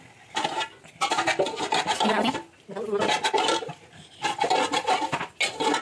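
A metal spoon scraping and clinking against an aluminium pot in several short bursts, as chicken masala is spooned in layers over parboiled rice for biryani.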